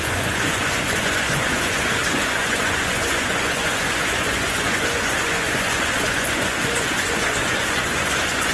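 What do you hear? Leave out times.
Steady rain falling.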